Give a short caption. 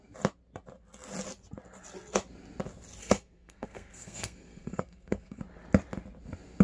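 Crinkling and tearing noises from the plastic wrap on a shrink-wrapped cardboard shipping box, with many scattered sharp taps and clicks and a couple of longer rustles.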